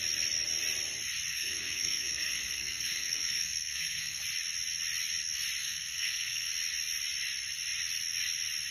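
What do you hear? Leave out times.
Steady high-pitched chorus of night insects, a constant shrill drone.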